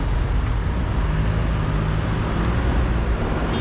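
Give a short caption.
Steady rumble of a car driving through city traffic: engine and road noise, heaviest in the low end.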